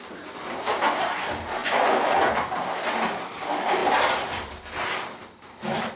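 Inflated latex balloons rubbing and squeaking against each other and against hands as a wired balloon cluster is handled and turned. The rubbing swells about half a second in, is loudest twice in the middle, and dies away near the end.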